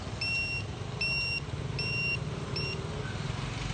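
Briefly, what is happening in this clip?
Motorcycle riding through slow city traffic: a steady low rumble of engine and wind on the microphone.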